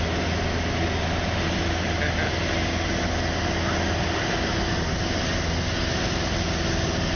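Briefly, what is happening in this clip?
Single-engine light aircraft's piston engine and propeller running steadily in cruise flight, heard from inside the cabin as an even, low drone.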